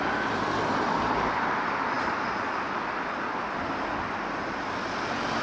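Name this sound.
siren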